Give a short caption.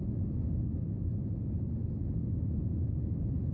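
Airbus A320's jet engines at takeoff power, heard inside the cabin over the wing.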